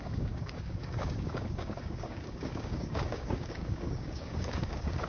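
Wind buffeting the microphone in a steady low rumble while riding a rough dirt road, with scattered knocks and rattles from the bumps.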